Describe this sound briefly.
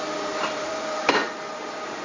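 Sawmill machinery running with a steady hum.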